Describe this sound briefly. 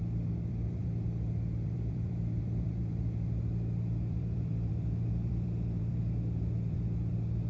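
A small aircraft's engine droning steadily in flight: a constant low hum that holds the same pitch throughout.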